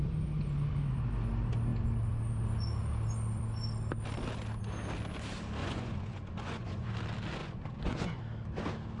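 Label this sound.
garbage truck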